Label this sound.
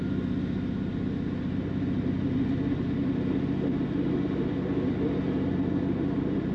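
diesel train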